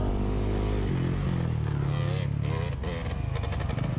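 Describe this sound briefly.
Off-road enduro motorcycle engine running steadily.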